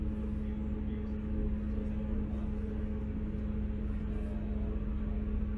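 Class 159 diesel multiple unit's underfloor Cummins diesel engine idling while the train stands, heard from inside the carriage: a steady hum over a low rumble.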